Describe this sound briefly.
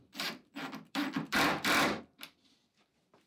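A wooden cap-rail piece being handled and fitted on a wooden boat's sheer: scattered knocks, thunks and wood rubbing on wood.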